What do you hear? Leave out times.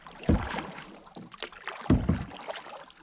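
A wooden canoe paddle working through the water in uneven strokes, with splashes and scattered knocks and bumps against the canoe.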